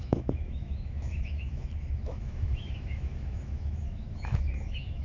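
Outdoor hillside ambience: a steady low rumble of background noise with faint, scattered bird chirps. There are two short sharp clicks about half a second in.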